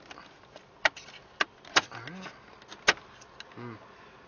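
Four sharp plastic clicks and snaps from a 2007 Lexus GS console trim panel being pried up with a plastic panel tool, its plastic retaining tabs popping loose.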